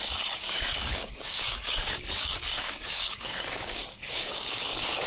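Hand concrete edger scraping back and forth along the edge of a fresh concrete slab against the form board, in repeated strokes about two a second.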